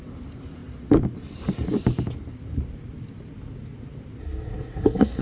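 Steel adjustable wrench clicking and knocking against the metal pin and bracket of an electric dirt bike's side stand as a very tight pin is worked loose. There is one sharp clack about half a second in, a few lighter clicks soon after, and a few more near the end.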